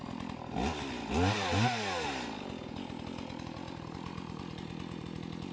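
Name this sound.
chainsaw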